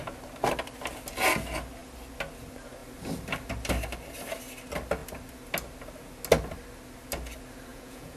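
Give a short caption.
Irregular light clicks and small knocks of a VCR/DVD combo's internal parts being handled and pried at during disassembly, with a couple of sharper knocks.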